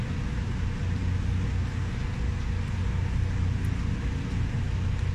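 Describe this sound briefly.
Steady low engine rumble, heard from inside a vehicle cabin.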